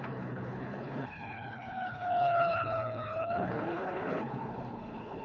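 A truck engine running, then about a second and a half in a horn sounds for about two seconds, its pitch falling slowly before it cuts off; a fainter high tone and the engine carry on after it.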